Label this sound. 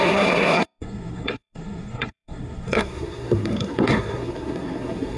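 stand mixer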